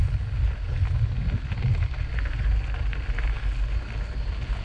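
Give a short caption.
Wind and riding vibration rumbling on an action camera's microphone as a mountain bike climbs a rocky dirt trail, with scattered clicks and rattles from the tyres and bike over loose stones.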